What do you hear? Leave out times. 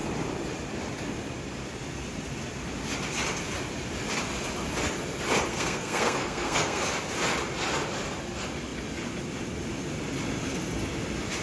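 A freight train of tank wagons passing on a nearby track.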